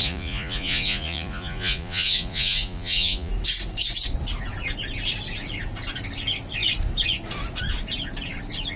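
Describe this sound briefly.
Birds chirping and squawking in short, scratchy, high calls that come in clusters again and again.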